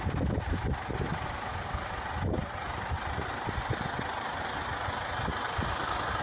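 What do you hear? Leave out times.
Mercedes-Benz Arocs 4163 tow truck's straight-six diesel running slowly as the truck creeps forward.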